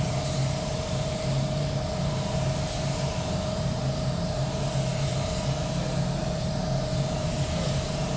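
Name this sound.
spray gun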